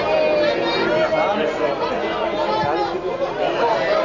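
Football crowd: many spectators' voices talking and shouting over one another at once.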